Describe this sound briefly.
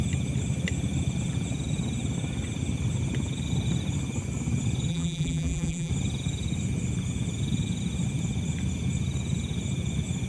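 Insects, crickets or similar, calling.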